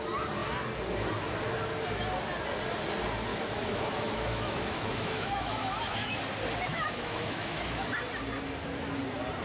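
Rushing, churning water of a river-rapids raft ride's channel, a steady loud rush, with people's voices chattering underneath.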